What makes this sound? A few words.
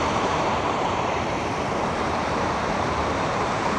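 stream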